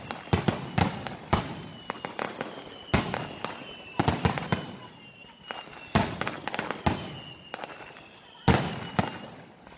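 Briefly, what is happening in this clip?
Aerial fireworks display: a rapid, irregular series of shell bursts and sharp cracks.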